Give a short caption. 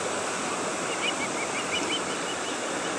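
Ospreys calling in repeated series of short, high chirping whistles over a steady rush of sea surf and wind.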